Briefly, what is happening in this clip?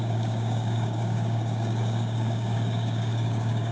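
New Holland 1545 combine harvester running steadily while harvesting rice, its engine and threshing drives making a constant low hum.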